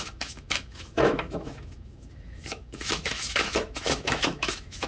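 A deck of cards being shuffled by hand: a single sharp knock about a second in, then a quick run of riffling card clicks over the last couple of seconds.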